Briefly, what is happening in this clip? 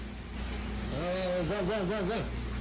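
A voice singing short phrases with a quick, regular waver in pitch, over a steady low hum.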